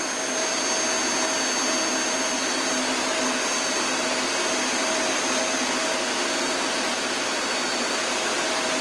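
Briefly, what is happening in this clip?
Mazak Integrex 200SY CNC turning and milling centre running through a machining cycle: a steady loud whir with a low hum and a high whine.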